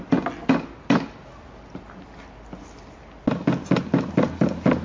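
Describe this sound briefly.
A knife slicing lamb liver on a wooden cutting board.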